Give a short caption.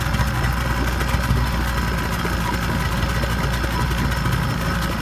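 Yamaha 55 hp two-stroke outboard motor running steadily at idle with its cowling on, its lower unit turning in a tub of churning water.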